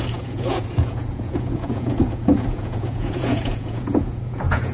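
Scattered light knocks and scuffs from a plastic Little Tikes Cozy Coupe ride-on toy car as a toddler opens its door and climbs out.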